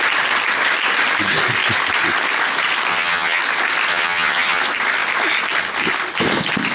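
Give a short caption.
Audience applauding steadily, a dense continuous clapping.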